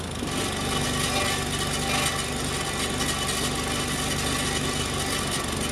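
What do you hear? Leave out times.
Toyota Van Wagon's four-cylinder engine idling with its exhaust rattling. The muffler hangs on a loose, half-clamped flexible pipe, and the owner is sure the rattle comes from inside the muffler.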